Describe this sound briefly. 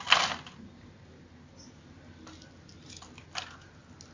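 Dry bar soap scored into small cubes crunching as it is cut with a knife and broken apart by hand.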